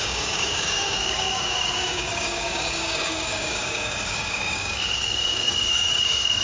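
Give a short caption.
R160A-2 subway train with Alstom ONIX propulsion pulling into a station with a steady rumble.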